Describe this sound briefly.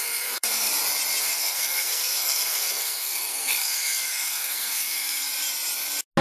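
Electric angle grinders grinding and sanding a steel claw-hammer head: a steady high hiss with the motor's wavering whine, broken by three brief cuts.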